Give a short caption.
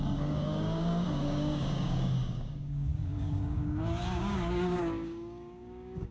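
Porsche 911 GT3 Cup race car's flat-six engine at high revs, heard from on board, its pitch stepping down and back up with gear changes.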